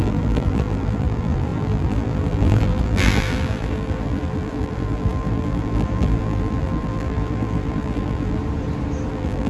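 Steady road and engine rumble heard from inside a moving vehicle, with a faint steady whine over it and a brief hiss about three seconds in.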